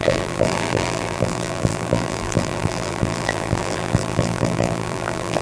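Dry-erase marker writing on a whiteboard: a quiet string of short, irregularly spaced marker strokes and taps.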